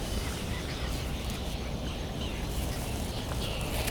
Hawaiian Islands, USA - Bonin Petrel Soundscape
Sand Island ... Midway Atoll ... On the path to the All Hands Club ... Sand Island ... Midway Atoll ... recorded in the dark ... open lavalier mics ... calls and flight calls of Bonin Petrel ... calls and bill claps from Laysan Albatross ... white tern calls ... cricket ticking away the seconds ... generators kicking in and out in the background ...